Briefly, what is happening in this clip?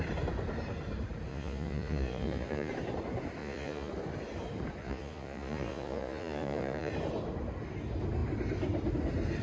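Intermodal freight cars rolling past at close range, their steel wheels clattering over the rail joints with some wheel squeal.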